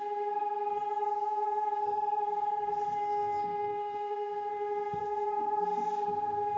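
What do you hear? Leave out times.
A steady, unwavering siren-like tone at one fixed pitch with overtones, held without a break. It is an unidentified mystery sound that the listener took for a siren.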